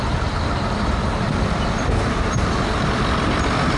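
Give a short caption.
Class 108 diesel multiple unit running along the platform.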